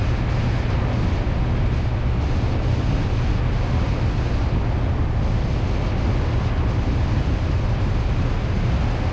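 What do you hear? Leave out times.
Steady rumble of road and wind noise from a moving car, heaviest in the low end and unchanging throughout.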